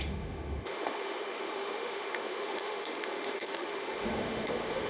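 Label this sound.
deep frying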